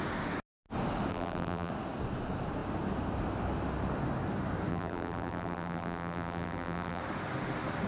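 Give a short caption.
Ocean surf washing steadily onto the beach.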